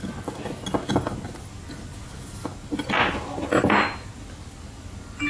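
Small metal parts and tools clinking and scraping as a screwdriver works a part out of an old electric chainsaw's metal cover plate. A few light clicks come first, then two louder clatters about three and four seconds in, and a short metallic ring near the end.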